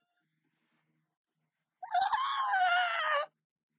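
A woman's high-pitched squeal of laughter: one drawn-out shriek about a second and a half long, starting about two seconds in, rising and then falling in pitch.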